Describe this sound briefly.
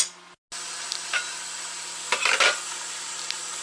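Faucet running into a stainless steel sink of soapy water while lawn edger parts are rinsed.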